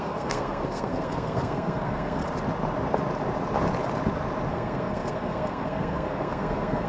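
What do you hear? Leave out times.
Golf cart on a gravel road.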